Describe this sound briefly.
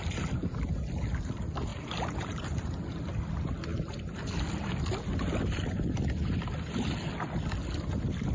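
Wind buffeting the microphone over water rushing and splashing along the hull of a moving Old Town BigWater kayak, steady throughout with frequent small splashes.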